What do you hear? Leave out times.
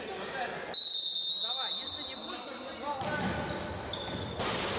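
Futsal game sounds in a large sports hall.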